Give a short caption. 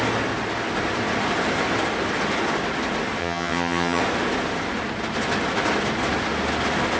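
Steady rain falling on a vehicle's roof, heard from inside the cabin as an even hiss with a low hum underneath.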